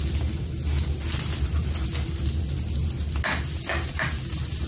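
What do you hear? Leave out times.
Chopped garlic and green chillies sizzling in sesame oil in a kadai.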